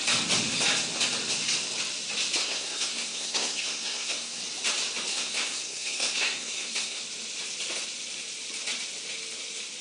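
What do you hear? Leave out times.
Hail and heavy rain beating on a window and the ground outside: a dense hiss full of irregular ticks and clicks.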